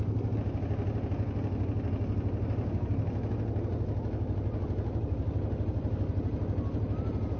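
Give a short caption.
Boat engine running steadily, a low, even drone that holds without change.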